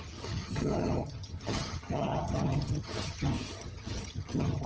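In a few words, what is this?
dog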